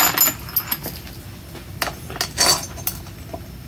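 Small steel bolts clinking and rattling in a plastic parts box as they are picked out by hand, loudest at the start, followed by a few scattered lighter clicks.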